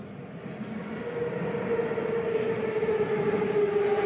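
Moscow metro 81-717.5M 'Nomernoy' train approaching along the platform, getting steadily louder: a rumbling run with a traction-motor whine whose pitch sinks slowly as the train slows into the station.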